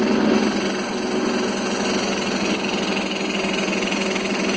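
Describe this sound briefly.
Scroll saw running, its reciprocating blade cutting through a wooden sheet with a steady machine hum.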